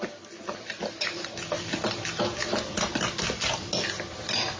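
A fork stirring a thick nut-and-egg batter in a glass mixing bowl, clicking and scraping against the glass at an irregular pace, with one louder clink near the end.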